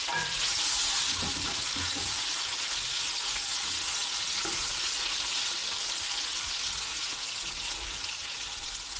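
Sliced taro root (arvi) and onions sizzling in hot oil in a steel karahi, steady and loud, while a spatula stirs them and scrapes the pan.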